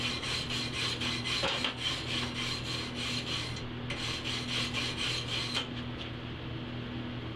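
Steel-bristle hand wire brush scrubbing slag off a fresh flux-cored weld bead on steel plate, in quick back-and-forth strokes about four a second. The strokes come in two spells with a short break about three and a half seconds in, and stop about five and a half seconds in.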